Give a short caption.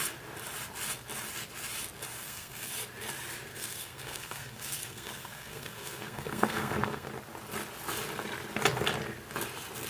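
Rubber-gloved hands squeezing a car sponge in thick laundry-detergent suds.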